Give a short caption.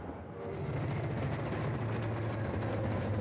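Diesel freight locomotives passing: a steady engine drone over rail and wheel noise.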